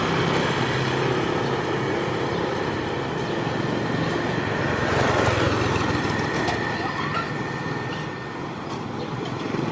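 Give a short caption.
Small motorbike engines running on the street.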